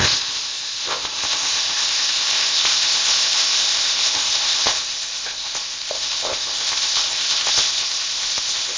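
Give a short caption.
Parboiled chicken pieces sizzling as they fry in oil in a pan, a steady hiss.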